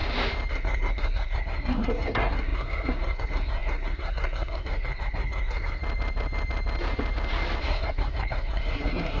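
A steady low hum with a faint high whine, and a single sharp click about two seconds in.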